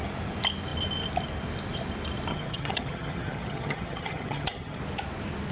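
Golden retriever gnawing at a door frame's metal track, its teeth striking the edge in a few sharp clicks, over a steady low hum.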